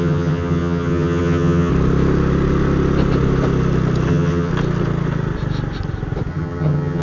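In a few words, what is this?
motorcycle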